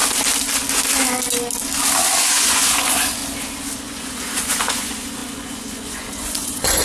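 Dry stuffing crumbs pouring from a pouch and pattering onto raw chicken breasts in a crock pot for the first three seconds or so, then a faint steady hum and a single sharp knock near the end.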